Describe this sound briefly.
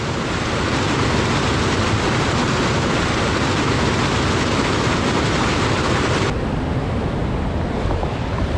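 Steady outdoor rushing noise, even across the range.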